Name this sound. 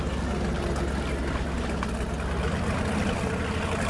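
motorboat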